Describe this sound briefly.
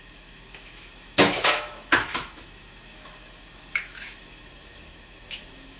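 Eggs being cracked against the rim of a nonstick wok.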